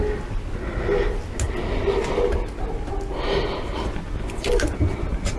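Soft breathing close to the microphone, with a few light clicks and taps of hands handling parts.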